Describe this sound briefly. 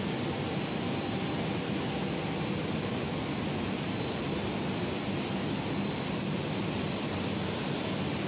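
Artificial rice extrusion production line running: a steady, loud machine noise with a constant high whine over it.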